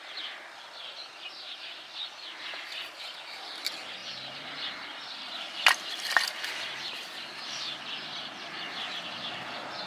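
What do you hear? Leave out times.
Pieces of sawn tree branch rustling and shifting in a pile as they are handled, with a few sharp clicks of wood knocking on wood. Birds chirp faintly in the background.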